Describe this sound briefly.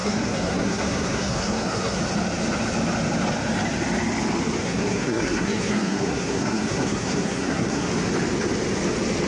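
John Deere W50 combine harvester running while it cuts and threshes a soybean crop.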